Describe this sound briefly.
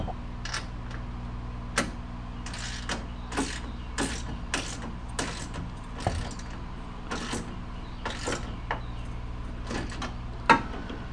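Socket ratchet wrench tightening a bolt on a steel trailer frame: short, irregular bursts of clicking as the handle is worked back and forth.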